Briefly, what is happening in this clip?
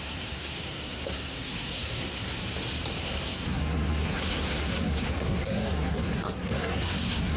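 Beef and bitter gourd sizzling in a hot wok as they are stir-fried, with a metal wok ladle scraping and clanking against the pan.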